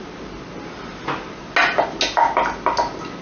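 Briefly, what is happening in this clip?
Wooden spatula knocking and clicking against a glass baking dish while spreading a thick cream over bread.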